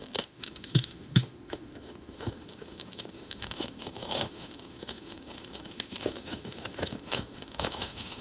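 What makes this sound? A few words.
shrink wrap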